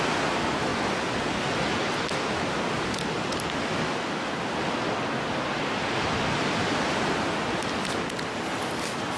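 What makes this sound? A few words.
surf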